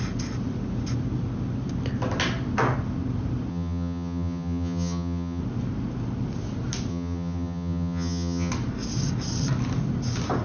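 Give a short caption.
Broad marker tip scratching on paper in short, irregular strokes as it colours in, over a faint steady low hum.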